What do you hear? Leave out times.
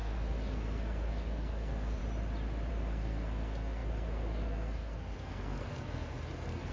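City buses running on a wet street in the rain, with a steady hiss of rain and tyres.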